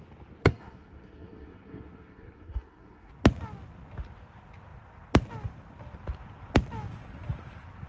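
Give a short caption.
Fireworks going off: a few separate bangs.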